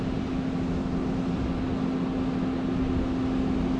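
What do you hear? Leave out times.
Steady machine hum with a few steady tones over a rough noisy base, growing slightly louder.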